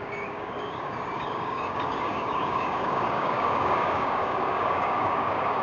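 Calgary C-Train Siemens-Duewag U2 light rail vehicles rolling past close by, the noise of wheels on rails and running gear growing louder as the cars draw level.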